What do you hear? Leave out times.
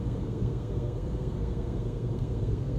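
Steady low rumble heard inside a car's cabin: a Nissan idling in neutral at a tunnel car wash, with the wash machinery running outside.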